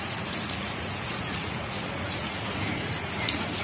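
Rain falling on a flat rooftop with standing puddles: a steady hiss with scattered sharper drip ticks.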